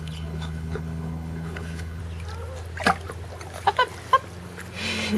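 A Weimaraner puppy paddling in shallow pool water, with a few short splashes in the second half, over a steady low hum. Near the end a loud drawn-out vocal sound bends up and down in pitch.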